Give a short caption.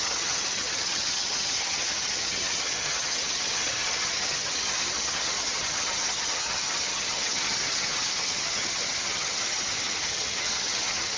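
Panasonic robotic welder's arc sizzling steadily as it welds a steel part, throwing spatter.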